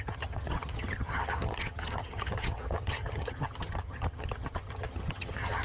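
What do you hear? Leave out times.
Close-miked chewing and crunching of frozen ice cream cubes: a dense, continuous run of crackling clicks.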